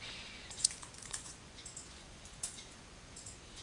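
A few faint, isolated computer keyboard clicks over near silence.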